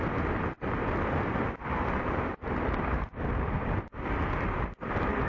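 Loud wind rush on an action camera's microphone from a motorcycle riding at highway speed, broken by brief dropouts about once a second.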